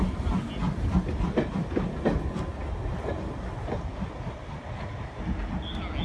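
Train of passenger coaches rolling slowly past behind a steam locomotive, with the wheels clicking over rail joints and steam hissing that grows fainter as the train draws away.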